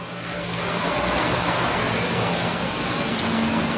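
Steady rushing noise with a low mechanical hum, swelling over the first second and then holding level.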